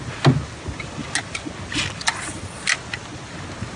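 A handful of short, sharp clicks and light knocks at uneven intervals, the loudest near the end, over faint background: handling noise of the recording phone rubbing and bumping against a jacket.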